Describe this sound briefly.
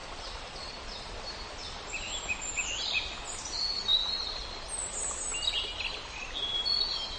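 Small birds chirping on and off in short, high, falling calls over steady background noise with a low rumble.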